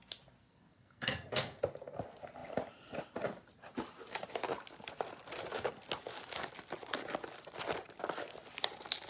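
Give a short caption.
Plastic shrink wrap being torn off a cardboard trading-card blaster box and crumpled.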